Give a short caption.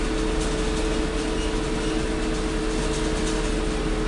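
Interior noise of a Scania K230UB city bus under way: its Scania DC9 five-cylinder diesel runs steadily with a low rumble and a steady hum, and a few short rattles.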